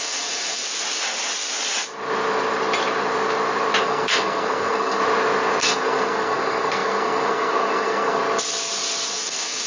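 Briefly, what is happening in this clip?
Air-fed spray glue gun spraying adhesive.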